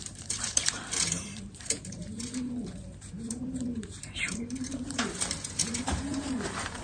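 Feral pigeon (rock dove) cooing repeatedly, about one rising-and-falling coo a second from about a second in, with soft rustling and crinkling of the self-adhesive bandage being wrapped around it.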